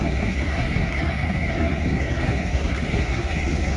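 Two coupled Hitachi Class 385 electric multiple units passing close by at speed: a loud, steady rush of wheels on rails over a low rumble.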